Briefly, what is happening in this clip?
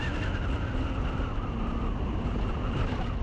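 Car driving, heard from a camera on its roof: wind rumble on the microphone over road noise.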